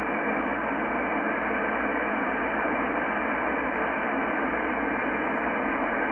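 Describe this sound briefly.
Yaesu FTdx10 shortwave transceiver in upper sideband being tuned across the 19 m band: a steady hiss of band noise and static, cut off above and below by the narrow sideband filter.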